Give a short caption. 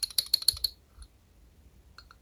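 Small wire whisk clicking rapidly against a ceramic cup while chocolate sauce is stirred.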